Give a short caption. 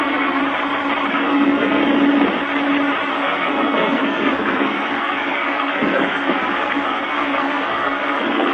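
Steady hiss of an open space-to-ground radio channel.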